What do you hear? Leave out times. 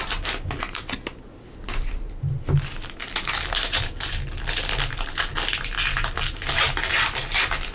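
Foil wrapper of a 2020-21 Panini Mosaic soccer trading-card pack crinkling and tearing as it is opened by hand, with the cards inside handled. Irregular rustles, broken by two short lulls.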